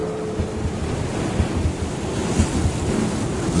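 A steady rushing wash of ocean waves and wind, with no separate events standing out.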